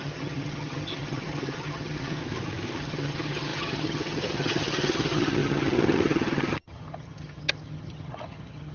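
A motor vehicle engine running steadily and growing louder as it approaches, cut off abruptly about six and a half seconds in. Quieter outdoor ambience follows, with one sharp click about a second later.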